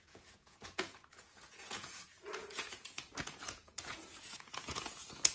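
Cardboard box tray and packaging being handled: scattered light taps, clicks and rustles.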